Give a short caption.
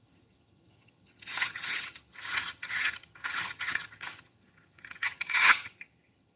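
Two halves of a ribbed plastic toy fruit rubbed and scraped together by hand.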